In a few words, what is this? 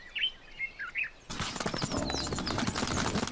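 bird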